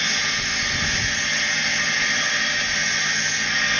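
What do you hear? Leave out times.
Belt sander running with a steady hiss and faint whine as a rosewood walking-stick handle is pressed against the sanding belt.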